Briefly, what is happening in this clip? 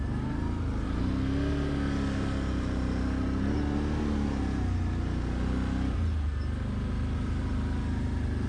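ATV engine running under load as the quad is ridden over snowy ground, its pitch rising and falling again and again with the throttle.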